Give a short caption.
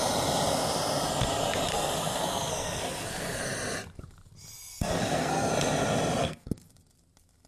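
Handheld gas torch flame hissing steadily while heating copper pipe joints for soldering.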